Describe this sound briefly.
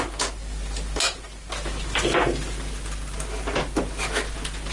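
Cordless impact driver run in short bursts, several times over with pauses between, hammering out old rusted screws.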